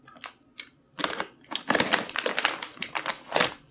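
Plastic packaging crinkling and crackling as it is handled, a dense run of small crackles from about a second in until near the end.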